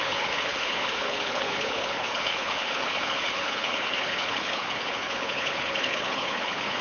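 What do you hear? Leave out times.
Heavy machinery engines, from the wheeled excavator and crane truck at work, running steadily.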